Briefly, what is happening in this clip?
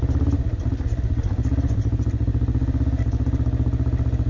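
Kawasaki ER-5 motorcycle's 500cc parallel-twin engine running steadily under way.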